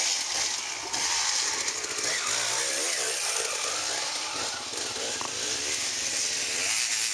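Dirt bike engines revving, the pitch climbing and dropping repeatedly as the riders pass.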